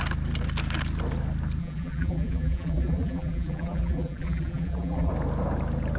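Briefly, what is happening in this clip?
High-pressure drain jetter's engine running steadily while the jetting hose clears a blocked stormwater pipe, with muddy water splashing out of the kerb outlet.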